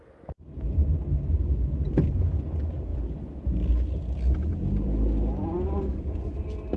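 Car engine and road rumble heard from inside the cabin while driving, starting abruptly about half a second in, with a short rising tone partway through.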